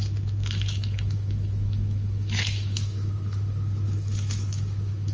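Thin plastic piping bag crinkling and crackling in irregular bursts as a hand squeezes and handles it, the loudest crackle about two seconds in, over a steady low hum.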